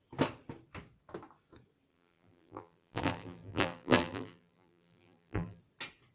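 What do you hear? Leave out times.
Irregular light taps and clicks as bell pepper rings and tomato slices are laid onto a perforated metal baking tray, with short quiet gaps between them.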